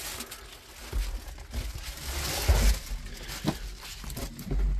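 Rustling and scattered clicks and knocks of a handheld phone camera being handled and carried, with several short low rumbles on the microphone.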